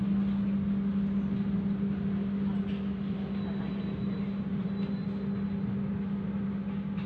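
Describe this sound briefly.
Steady low machine hum inside a stainless-steel executive-class passenger train carriage standing at the platform after arrival, with a few faint clicks over it.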